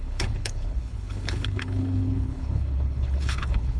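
1988 Dodge Raider running on the move, heard from inside the cab as a steady low engine and road rumble, with a few light clicks and knocks from the interior.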